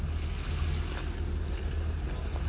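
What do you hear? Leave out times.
Steady wind rumble on the microphone aboard a moving boat, with water rushing along the hull.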